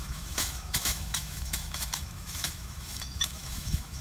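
Shrub stems and twigs snapping and crackling as brush is pulled and broken by hand, a sharp crack every half second or so at an uneven pace, over a low rumble.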